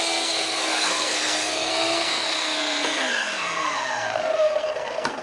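Sliding miter saw running at full speed as it cuts a cedar board, then switched off, its blade winding down in a falling whine over about three seconds.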